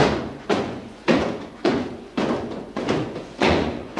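Slow, heavy footsteps on a wooden staircase: a steady run of thuds, about two a second, each with a short echo.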